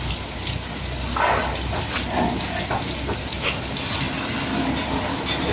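Risense gantry bus wash machine running over a bus: a steady hiss of spray and rotating brushes over a low hum. A short loud sound comes about one and a half seconds in, followed by a few fainter ones.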